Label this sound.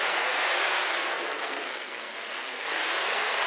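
tractor engine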